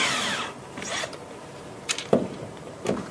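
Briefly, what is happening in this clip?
Milwaukee V18 cordless drill driving mounting screws.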